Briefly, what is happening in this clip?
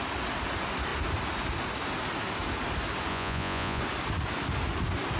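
Steady roar of falling water from a waterfall, with uneven low buffeting on the microphone.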